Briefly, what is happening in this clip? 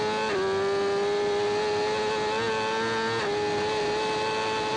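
2014 BMW S1000RR superbike's inline-four engine heard onboard at racing speed, with wind rush.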